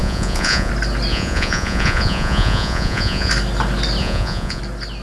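A few computer keyboard keystrokes over a steady low electrical hum, with small birds chirping repeatedly in the background.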